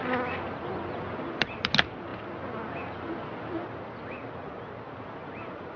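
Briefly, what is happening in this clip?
Insects buzzing steadily.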